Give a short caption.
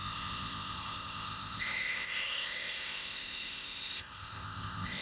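Ryobi 6-inch bench grinder running with a steady hum while a steel lawnmower blade is pressed to the wheel in passes.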